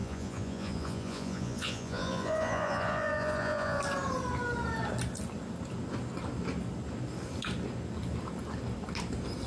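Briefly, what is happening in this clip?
Close-miked eating: chewing and mouth smacks over soft food, with scattered sharp clicks of a fork and lips.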